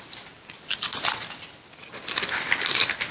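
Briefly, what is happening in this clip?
Popcorn being chewed: irregular runs of crisp crunches with short pauses between them.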